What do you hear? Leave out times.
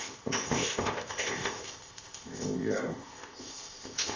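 Tyre-mounting lube applicator swab brushing wet lube around the rubber bead of a motorcycle tyre in short scrubbing strokes, with a few clinks of metal tools being handled.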